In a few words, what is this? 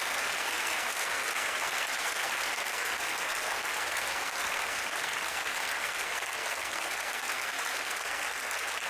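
applause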